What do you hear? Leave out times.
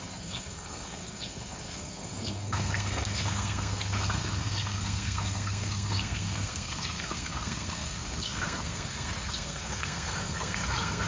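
Open wood fire crackling, a steady hiss with scattered small pops, under bamboo cooking tubes.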